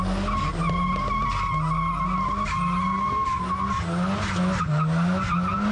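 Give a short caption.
A car doing a burnout.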